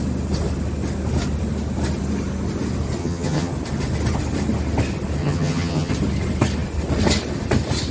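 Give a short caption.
Passenger train running along the track: a steady low rumble with the clickety-clack of wheels over rail joints.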